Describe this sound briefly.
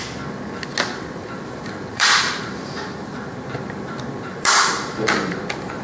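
White plastic back cover of a Samsung GT-P3113 tablet being pressed back on, its edge clips snapping into place: about ten sharp clicks at irregular intervals, several with a short ringing tail.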